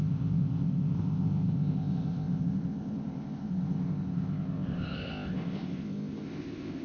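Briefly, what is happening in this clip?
Turbocharged Toyota 1UZ V8 in a KE20 Corolla accelerating hard.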